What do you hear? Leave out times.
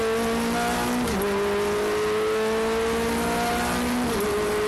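Renault Clio Mk3 Cup race car's four-cylinder engine, heard from on board and pulling hard down a straight.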